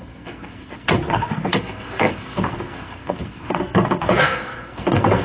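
Handling noise from a flexible plastic water supply pipe being bent and worked into a fitting: irregular knocks, rubs and clatter, starting about a second in.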